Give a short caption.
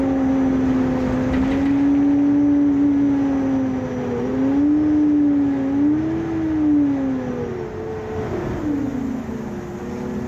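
Cooling fan of a MAN Lion's City CNG articulated bus, heard from inside the passenger cabin: a loud, steady whine over the running noise of the bus.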